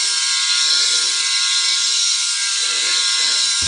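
VeroShave 2.0 rotary-head electric head shaver running steadily as it is drawn over the scalp, a steady high whine over a hiss.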